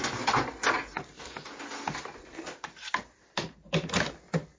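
Rummaging among mains cables and a plug: rustling and scraping, then a run of sharp clicks and knocks as the plug is handled and pushed in.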